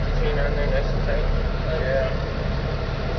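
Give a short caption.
Diesel engine of a heavy rotator tow truck running steadily under load while pulling a coach bus, heard from inside the cab as an even low drone.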